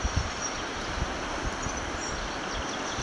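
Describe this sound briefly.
Outdoor ambience: wind buffeting the microphone in uneven low gusts over a steady rushing hiss.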